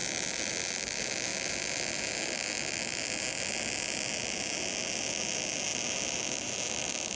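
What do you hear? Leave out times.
MIG welding arc crackling and hissing.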